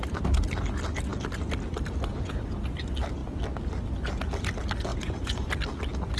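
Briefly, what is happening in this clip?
Golden snub-nosed monkey biting and chewing a piece of fruit close up.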